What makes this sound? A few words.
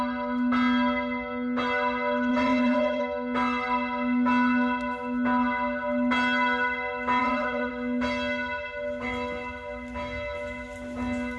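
church bell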